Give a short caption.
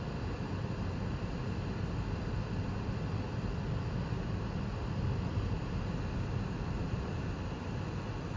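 Steady in-cabin road noise of a car driving on a snow-covered road: a low, even rumble of tyres and engine.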